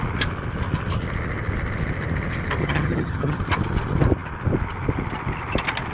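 Wind rumbling on the microphone, with a string of sharp metal clinks and knocks from steel tower braces and hand tools being handled, several of them close together near the end.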